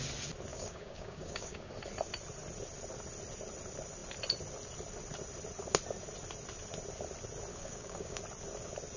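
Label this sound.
insects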